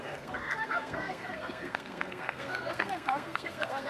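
Hoofbeats of a horse cantering on the soft dirt footing of an arena, a run of short thuds clearest in the second half, under the chatter of spectators' voices.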